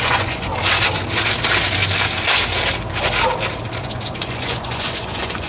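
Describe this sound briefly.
Power drill with a twist bit.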